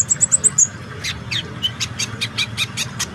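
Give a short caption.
Van Hasselt's sunbird (kolibri ninja) singing: long runs of very high, sharp chips fired in quick series, mixed with short trills, broken by brief pauses.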